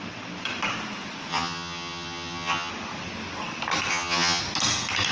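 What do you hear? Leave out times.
Marbles clattering through a balsa-wood marble run: irregular clicks, knocks and short rolling rattles as they drop into the pockets of a hand-turned half wheel and run along the wooden runways, with a few quieter pauses in between.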